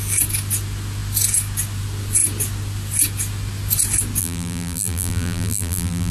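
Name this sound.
scissors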